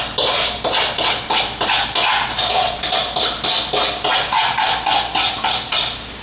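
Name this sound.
spoon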